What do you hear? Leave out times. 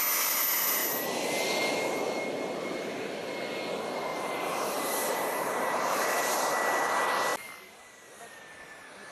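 Radio-controlled model jet's turbine engine running with a loud, steady high-pitched whine.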